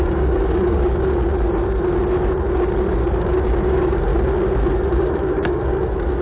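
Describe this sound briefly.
Pickup truck engine and road noise heard from a bicycle-mounted camera, mixed with wind on the microphone, as the truck runs close in front of the rider.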